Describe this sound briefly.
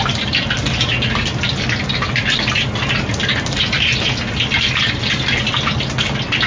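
Cleaver chopping rapidly on a cutting board as shiso leaves are finely shredded, a quick run of sharp knocks.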